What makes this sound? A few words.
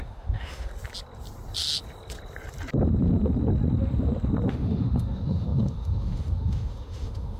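wind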